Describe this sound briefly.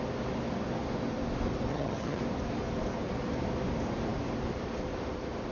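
A large container ship passing close: a steady low engine hum over the rushing wash of its bow wave.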